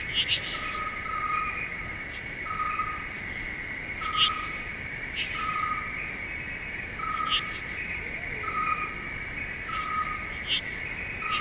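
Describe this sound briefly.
Nature ambience of insects and birds.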